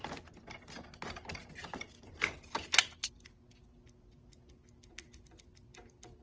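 Hard plastic clicks and knocks from a screwdriver prying at the plastic switch housing on a cordless mower's handle and from the housing being handled. A quick run of sharp clicks comes first, then lighter, sparser ticks.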